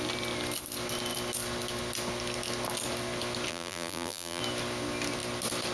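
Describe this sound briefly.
Steel tire-chain links clinking and rattling in quick, irregular clicks as the chain is pulled tight and the latch hooked onto the next link.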